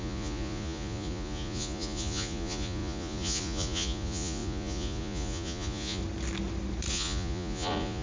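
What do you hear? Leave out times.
Hands handling small plastic and clay toy pieces over a glass dish.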